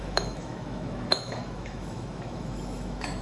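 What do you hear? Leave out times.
Metal cutlery clinking against ceramic bowls as food is scooped up, about eight sharp clinks at irregular intervals over a faint low hum.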